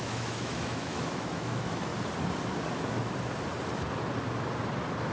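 A steady, even hiss of noise with a faint low hum under it.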